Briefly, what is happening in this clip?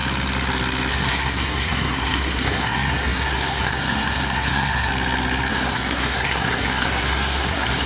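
Vintage Ford farm tractor's engine running steadily under load as it pulls a weight-transfer sled at a tractor pull.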